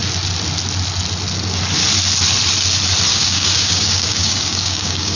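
Gram-flour-coated potato fries deep-frying in a wok of hot oil: a steady bubbling sizzle, a little louder from about two seconds in.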